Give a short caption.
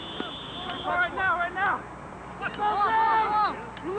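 Lacrosse players shouting and calling to each other on the field during play, several raised voices heard at a distance.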